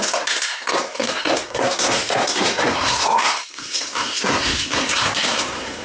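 Small Shiba Inu (mame shiba) barking in a rapid run of short, sharp barks, stopping near the end.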